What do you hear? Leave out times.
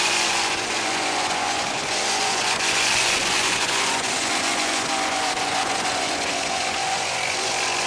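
Twin-cylinder motorcycle engine running under way, its pitch rising and falling over and over with throttle and gear changes, under heavy wind rush. The camera's audio is set too loud, so the sound is harsh and distorted.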